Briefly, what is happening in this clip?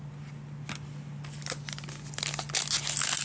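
Wrapper of a 2022 Donruss baseball card pack being torn open and crinkled.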